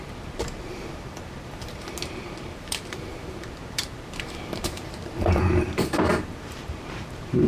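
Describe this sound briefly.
Small plastic and metal RC crawler parts clicking as they are handled during assembly.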